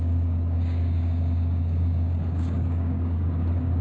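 Steady low drone of a car heard from inside the cabin.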